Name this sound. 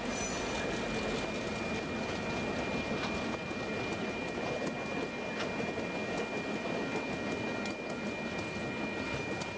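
freight train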